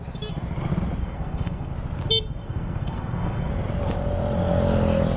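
Motorcycle engine and road noise while riding, with a brief horn toot about two seconds in.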